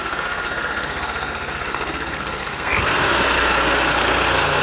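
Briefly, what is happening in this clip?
Electric drill running, spinning a threaded rod clamped in its chuck to run a nut down the rod.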